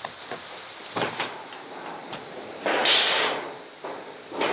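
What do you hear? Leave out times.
A run of irregular knocks, bangs and scraping noises, like things being handled and struck during manual work.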